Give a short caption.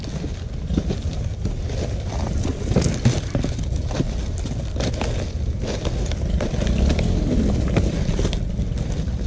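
A climber's rope lanyard and boots scraping, rustling and cracking against the dry old leaf bases on a palm trunk during a climb, with many short scrapes and snaps over a steady low rumble.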